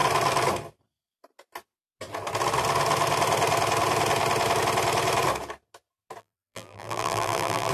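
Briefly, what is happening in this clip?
Electric household sewing machine stitching mosquito netting.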